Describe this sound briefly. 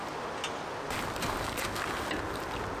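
Steady outdoor background hiss with a few short light clicks and taps from the parts of a blue motorcycle trail stand being handled and fitted together.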